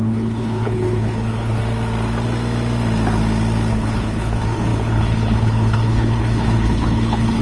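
Tata Hitachi mini excavator's diesel engine running steadily, with a shift in its tone about three seconds in and a sudden drop in level near the end.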